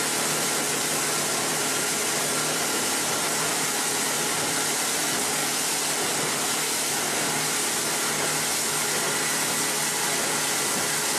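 Outboard motor of a 17.5-foot Arima Sea Chaser boat running steadily at cruising speed, with the rush of wind and water from the boat underway.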